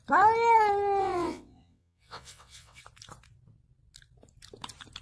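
Domestic cat giving one long meow, about a second long, that rises slightly and then falls, followed by a few faint clicks and rustles.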